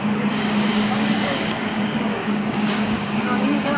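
Indoor ice rink background: a steady low hum over a constant hiss, with faint voices. About three seconds in there is a brief scrape of a figure skate blade on the ice.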